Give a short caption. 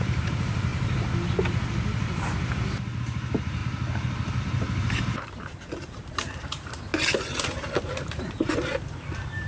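Metal spoons scraping and clinking against a large metal tray and foam takeaway boxes as fish curry is ladled out, with scattered sharp clinks.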